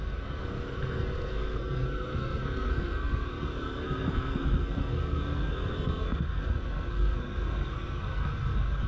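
Bajaj Pulsar RS200 motorcycle's single-cylinder engine running steadily while riding, heard from the bike itself.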